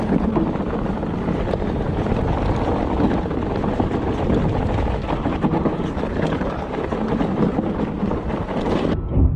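Mountain bike riding down a rocky, stony trail: tyres crunching and clattering over loose stones, with wind on the microphone. About eight and a half seconds in, the hiss cuts off suddenly, leaving a few low thumps.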